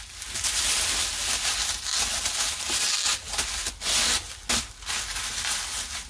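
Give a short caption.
Plastic bubble wrap crinkling and rustling in irregular handfuls as it is folded around a muffin pan.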